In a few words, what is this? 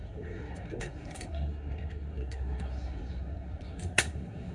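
birds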